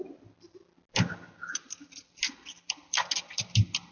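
Small Phillips screwdriver backing a tiny screw out of a laptop LCD panel's metal side bracket: a run of quick, irregular sharp clicks beginning about a second in.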